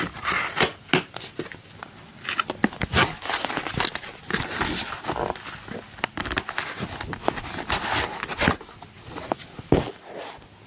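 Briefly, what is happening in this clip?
DVD box-set packaging being handled: faint rustling and crinkling of cardboard and plastic, with scattered sharp clicks and knocks.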